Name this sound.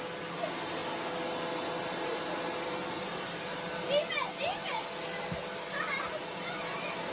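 leaf blower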